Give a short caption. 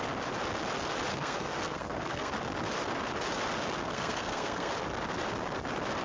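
Wind rushing over the microphone of a camera held out of a moving steam-hauled train, with the train's running noise beneath, steady throughout.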